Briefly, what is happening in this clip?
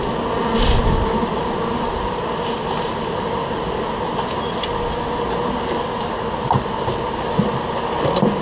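Honeybees buzzing in a steady hum around an open hive, with a few short knocks of wooden hive equipment being handled.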